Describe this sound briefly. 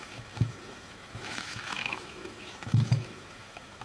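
Spatula folding thick cupcake batter in a glass bowl: faint, irregular wet squelches and scrapes.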